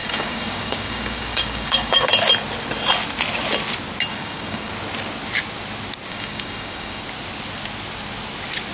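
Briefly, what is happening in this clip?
Light metal clicks and clinks as a small Coleman canister stove.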